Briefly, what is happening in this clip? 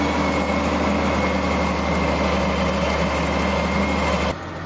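Diesel engine of a Daewoo Solar 170W-3 wheeled excavator running steadily under load as it digs and dumps sand. Its note shifts as the arm works.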